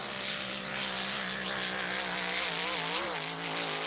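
Supercharged V8 racing hydroplane running flat out, a loud, steady engine note that starts to waver up and down in pitch about three seconds in.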